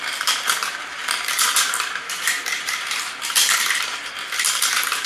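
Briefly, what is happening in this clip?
Marbles rolling and clattering through a plastic marble run, circling around a plastic funnel bowl and knocking through the tubes and tracks.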